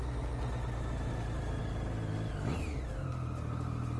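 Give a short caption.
Triumph Street Triple 675's inline three-cylinder engine revving up under acceleration.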